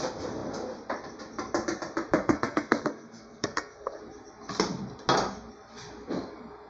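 A kitchen utensil clicking against a mixing bowl, a quick run of light clicks at about six a second for just over a second, then a few separate louder knocks as the bowl is handled at the counter.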